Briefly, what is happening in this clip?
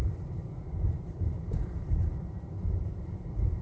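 Low, uneven rumble of a car's tyres and body driving over a concrete-slab road, heard from inside the car.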